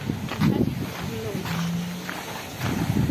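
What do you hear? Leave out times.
Roadside traffic and street sound: a car passes on the tarmac road while faint voices carry.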